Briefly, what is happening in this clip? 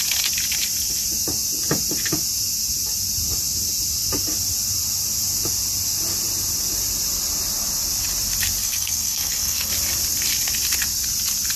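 Masking tape and masking paper being peeled and torn off a car's painted body panel by hand: intermittent crinkling and tearing.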